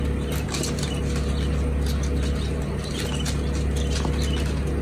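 King quail chicks flapping their wings and scrambling as they try to fly out of the bin, with faint bursts of scratchy fluttering and rustling on paper, over a steady low hum.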